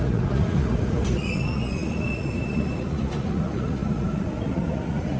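Seoul Metro Line 2 subway train heard from inside the car as it brakes into a station: a steady low rumble, with a high wheel squeal for about two seconds near the start.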